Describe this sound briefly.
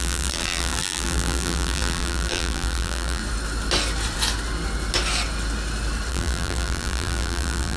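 Saucepan of sinigang broth simmering on a gas burner.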